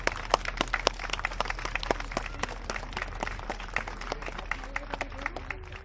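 Audience applauding with dense, irregular clapping that thins and fades near the end, a voice rising briefly over it as it dies away.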